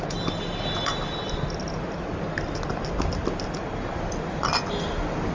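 A hand-pump vacuum cupping set at work: sharp clicks and light clinks as plastic cups are placed on a bare back and the pistol-grip pump is worked to draw suction. A brief high whistle sounds in the first second and a half, over a steady low background hum.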